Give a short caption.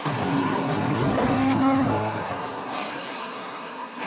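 Concrete block plant handling machinery running.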